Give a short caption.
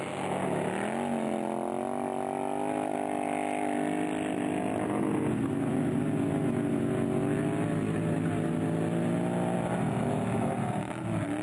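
Several racing lawn mowers' engines running hard, their pitch rising and falling over and over as they accelerate down the straights, ease off into the turns and pass by.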